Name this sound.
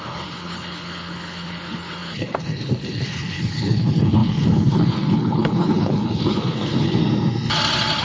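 truck engine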